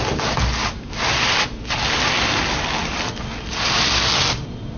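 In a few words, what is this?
hand rubbing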